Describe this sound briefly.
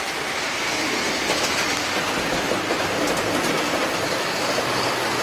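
Model steam locomotive and freight cars running on the track, a steady clatter of wheels over the rails.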